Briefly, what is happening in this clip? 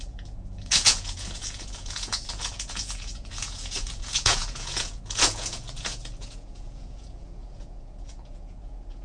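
Panini football card pack wrappers crinkling and tearing open as cards are handled. There are a few sharp rustles.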